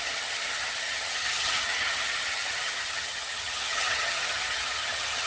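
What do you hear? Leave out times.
Salted fish deep-frying in hot oil in a wok: a steady, crackling sizzle.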